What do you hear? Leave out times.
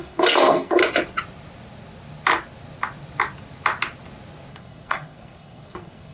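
Light clicks and taps of a small precision screwdriver and tools handled on a laptop's open plastic-and-metal chassis.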